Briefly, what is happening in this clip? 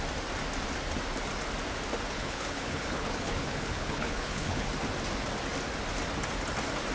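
Steady rain falling, an even hiss with a fine patter of drops that does not let up.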